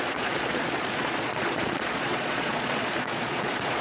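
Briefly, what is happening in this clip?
Steady rain falling, an even hiss with many small scattered drop ticks.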